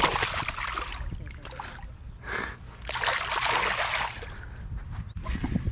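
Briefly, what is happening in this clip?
Splashing in shallow water as a hand-held tarpon is released and kicks away.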